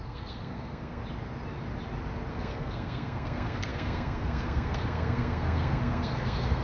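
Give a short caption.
A steady low hum, like a motor or vehicle running in the background, slowly growing louder, with faint short high chirps here and there.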